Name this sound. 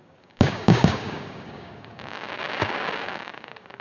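fireworks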